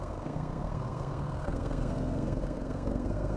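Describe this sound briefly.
Enduro dirt bike engine heard up close from the bike being ridden, its revs rising and falling over and over as it is worked along a tight dirt trail.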